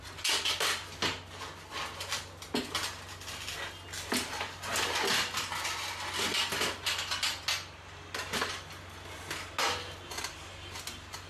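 Sheet-metal top of an electric cooktop being lifted and swung up on its hinge: a string of metal clanks and rattles, loudest just after the start and again near the end.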